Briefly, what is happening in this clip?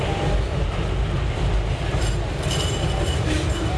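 Freight train tank cars rolling across a steel girder bridge: a steady heavy rumble with scattered wheel clicks.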